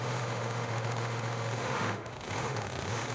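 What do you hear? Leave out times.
Supercharged V8 of an outlaw Mustang drag car idling with a steady low rumble.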